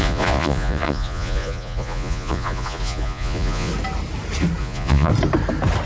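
Scattered light clicks and knocks from handling a portable gas cartridge stove, a few near the start and a small cluster about five seconds in.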